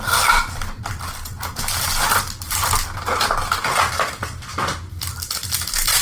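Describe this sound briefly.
A cardboard box of hockey trading cards being slit open and its foil card packs torn open, with wrappers crinkling among light knocks of handling.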